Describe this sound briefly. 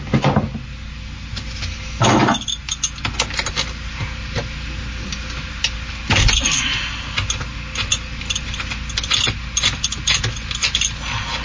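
Adjustable wrench clinking and knocking on a marine battery's terminal nuts and bolts as the cables are undone: irregular metallic clicks and taps with a few louder knocks.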